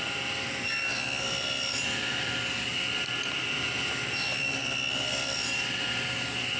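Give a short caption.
SawStop table saw running steadily while its blade cuts a shallow groove along thin hardwood strips fed through with a push block.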